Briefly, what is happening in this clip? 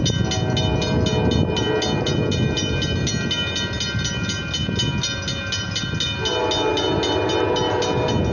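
Grade-crossing warning bells ringing rapidly and steadily, with the gates down, over wind noise on the microphone.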